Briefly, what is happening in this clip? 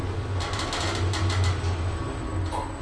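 Schindler 2400 machine-room-less traction lift car travelling between floors: a steady low hum with light clicking and rattling of the car.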